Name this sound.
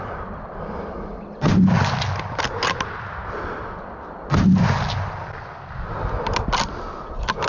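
rifle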